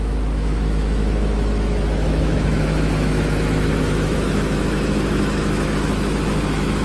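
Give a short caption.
Diesel engine of a Doosan 30 kVA generator set running steadily under load from a load bank, with a constant low engine drone and hum.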